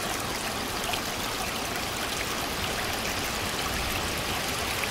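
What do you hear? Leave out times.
Water from a garden pond's rockery stream trickling and splashing steadily over stones.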